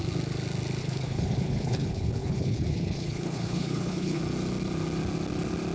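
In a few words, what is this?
motorcycle engine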